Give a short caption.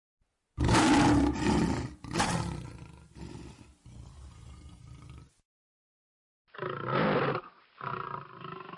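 Lion roaring: a run of separate roars edited together with short silences between, mostly in pairs of loud roars.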